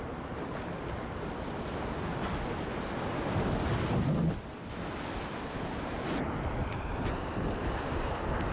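Rushing whitewater around a canoe running rapids, a steady hiss of moving water with wind on the microphone. A short low rumble comes about three and a half seconds in.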